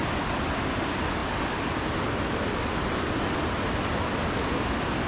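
Fast-flowing mountain river rushing over rocks: a steady, unbroken whitewater rush.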